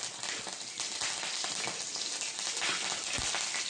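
Slit green chillies frying in hot oil in a steel kadai, together with a dry red chilli and black cumin (nigella) seeds: a steady sizzle with fine crackling and a couple of sharper clicks, the tempering (phoron) stage of the dish.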